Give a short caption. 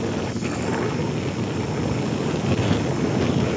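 Yamaha NMAX scooter riding along at a steady speed: its single-cylinder engine running under a steady rush of wind on the microphone.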